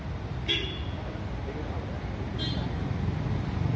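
Vehicle engine idling with street traffic around it, and two short high-pitched toots: one about a second in, another near three seconds.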